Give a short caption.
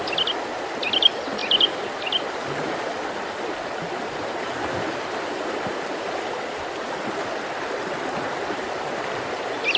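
Steady rush of flowing stream water, with small-bird calls on top.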